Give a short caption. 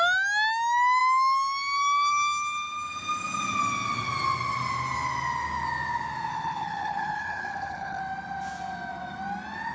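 Fire engine's horn blasts briefly.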